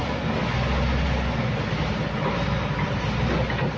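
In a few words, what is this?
excavator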